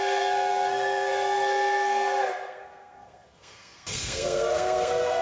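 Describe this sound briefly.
Steam whistle of the C12 66 steam locomotive blown wide open in long, loud blasts that sound several tones at once.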